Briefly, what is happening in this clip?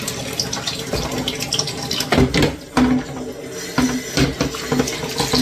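Kitchen tap running into a sink while a cutting board is washed under it, with scattered knocks and clatters against the sink.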